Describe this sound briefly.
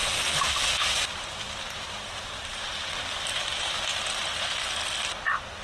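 Chopped vegetables sizzling in oil in a frying pan.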